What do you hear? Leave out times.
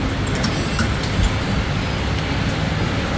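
Steady low rumble of vehicle noise in a busy commuter rail station.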